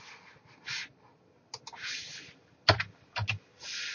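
A few sharp clicks of computer keyboard keys being typed, a close pair a little under two seconds in and more around three seconds in, with a soft hiss between them.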